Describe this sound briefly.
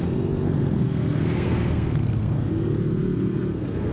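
Pit bike engine revving up and down hard through the gears on a lap of a dirt track.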